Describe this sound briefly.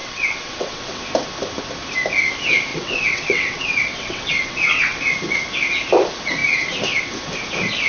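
Chicken chirping: many short, high peeps in quick runs, with a few soft taps as it pecks at a grape on the floor.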